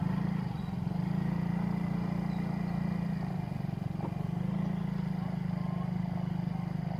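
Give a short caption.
A vehicle engine running steadily, a continuous low drone with street noise over it.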